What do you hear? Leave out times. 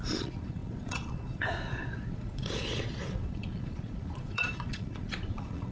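A person eating close to the microphone: chewing and taking mouthfuls.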